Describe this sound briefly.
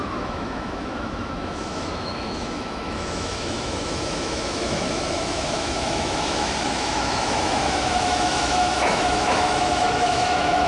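Electric train running with a steady rumble.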